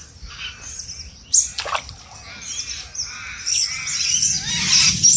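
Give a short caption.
Birds chirping and calling.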